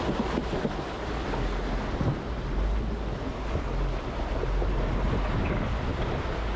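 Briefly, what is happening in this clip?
Water splashing and rushing around a truck's front tyre as it drives through a shallow, rocky stream, with wind rushing over the microphone and a steady low rumble.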